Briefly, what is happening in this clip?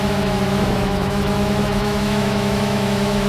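Multirotor drone's motors and propellers humming steadily, several pitches at once, heard from the camera on the drone itself.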